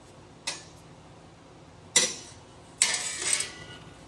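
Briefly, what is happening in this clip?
Sheet-metal pieces of a 9-inch axle housing's rear cover rubbing, scraping and clinking on a steel table as their tabs are bent by hand.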